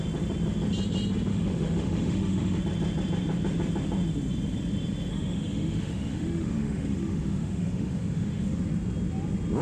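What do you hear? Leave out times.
Motorcycle engines running in a slow group ride.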